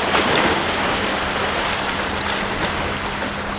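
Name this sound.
waves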